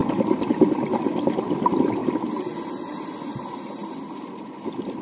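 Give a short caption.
Scuba diver breathing underwater through a regulator.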